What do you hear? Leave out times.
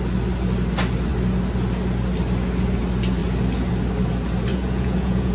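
Close-up eating sounds of a bacon cheeseburger being chewed, heard as a few short, faint mouth clicks and smacks, over a steady low hum that is the loudest thing throughout.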